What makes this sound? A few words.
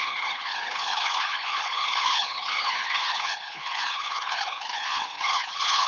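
crane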